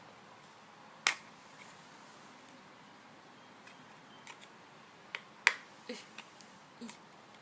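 Sharp plastic clicks from a clear plastic false-eyelash case being worked open: one loud click about half a second in, then a cluster of five or so quicker clicks and snaps in the last third.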